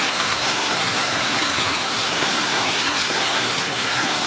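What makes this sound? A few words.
stream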